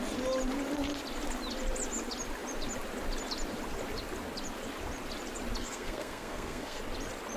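Outdoor ambience: a steady rushing noise with many short, high bird chirps scattered throughout.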